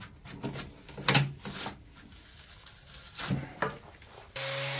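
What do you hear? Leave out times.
A few scattered knocks and clatters as boards and a steel plate are handled.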